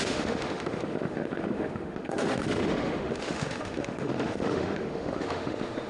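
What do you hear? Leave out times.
Fireworks and firecrackers going off without a break: dense crackling with sharp bangs, a couple of long hissing bursts, and faint short whistles.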